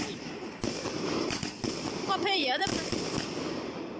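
A firework cake (a box of fireworks on the ground) firing its shells one after another: about nine sharp bangs at uneven intervals over a steady hiss of spraying sparks.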